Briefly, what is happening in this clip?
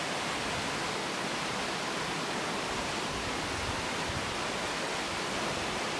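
Waterfall rushing steadily: a loud, even hiss of falling water.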